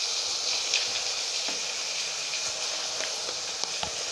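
Onion and capsicum pieces sizzling steadily in hot oil in a steel kadhai, with a few light clicks.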